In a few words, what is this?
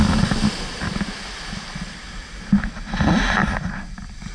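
waves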